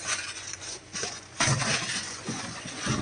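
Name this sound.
bubble wrap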